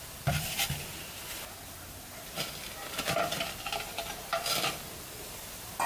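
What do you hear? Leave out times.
Small glazed terracotta pieces clinking and knocking against a microwave kiln and a board as they are handled with an oven mitt.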